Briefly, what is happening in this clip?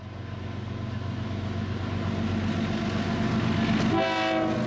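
Norfolk Southern freight train's diesel locomotives approaching, their engine rumble growing steadily louder.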